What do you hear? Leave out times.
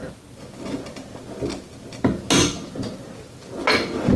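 Heavy machine saddle hanging from an engine hoist being pushed and shifted into place.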